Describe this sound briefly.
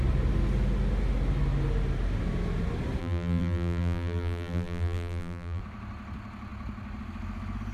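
New Flyer D40LF transit bus with a Cummins ISC diesel, heard first from inside the cabin as it drives.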